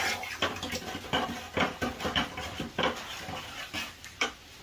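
A sharp clank at the start, then irregular light knocks and clicks, roughly two a second, stopping about four and a half seconds in: steel blacksmith's tools being handled and set down.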